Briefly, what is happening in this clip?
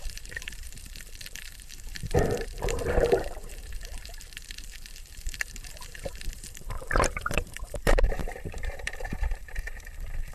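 Water sloshing and bubbling against an underwater camera as a diver swims, muffled and uneven.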